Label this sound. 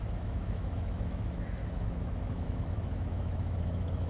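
boat engine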